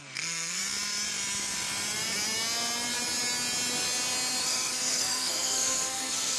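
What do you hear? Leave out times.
Small two-stroke petrol engine of a quarter-scale RC drag car: a few short bursts as it catches.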